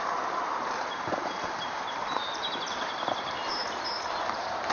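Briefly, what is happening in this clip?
Footsteps on gravel and dry leaves over a steady rush of flowing stream water.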